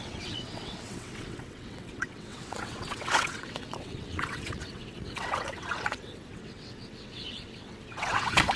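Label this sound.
water splashing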